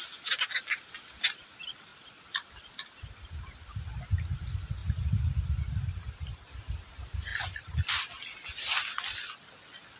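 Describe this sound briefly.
Insects chirping in a faint, steady high drone.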